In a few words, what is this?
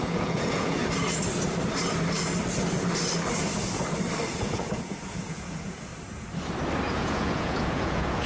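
train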